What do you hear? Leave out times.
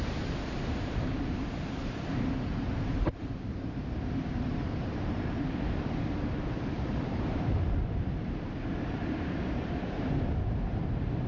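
Steady, loud rush of freefall wind buffeting the camera microphone during a tracking-suit skydive.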